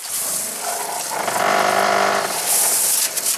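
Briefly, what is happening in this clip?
Electric pressure washer spraying a high-pressure jet of water against a vehicle: a loud, steady hiss with a steady hum beneath.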